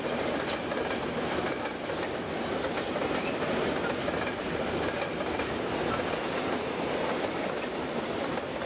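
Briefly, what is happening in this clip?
Freight train of railway tank wagons rolling past, a steady rumble of steel wheels on rail with clickety-clack over the rail joints.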